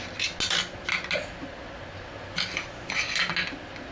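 Small scissors snipping into a ball of dough to cut a decorative pattern, a series of short, irregular snips and clicks.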